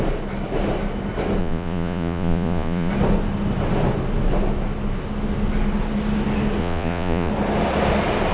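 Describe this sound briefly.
Cabin running noise of a TRA EMU700 electric multiple unit travelling at speed: a steady rumble with a low hum, and irregular clicks of the wheels over the track.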